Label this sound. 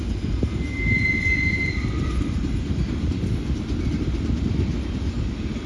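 freight train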